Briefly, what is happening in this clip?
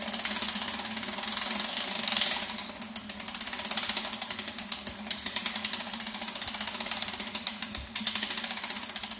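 Bicycle drivetrain spinning on a workstand: a freshly lubricated chain running over Shimano Dura-Ace chainrings, rear sprockets and derailleur pulleys, a steady fast ticking whirr.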